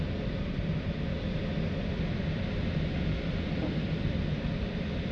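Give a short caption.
Steady rush of airflow over an L-23 Blaník glider's canopy and fuselage in flight, heard inside the cockpit.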